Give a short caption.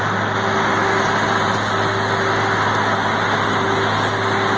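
A large engine of heavy site machinery running steadily at constant speed: a low, even hum with a steady tone above it.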